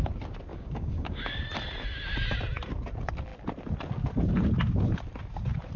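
Ridden horses' hooves clip-clopping throughout, with a horse whinnying for about a second and a half, starting about a second in.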